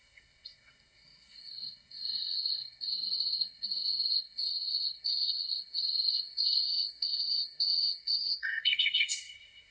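Common nightingale singing: a phrase of about a dozen pure whistled notes on one pitch, about two a second, swelling and rising slightly, ended near the end by a fast, loud flourish of quick notes.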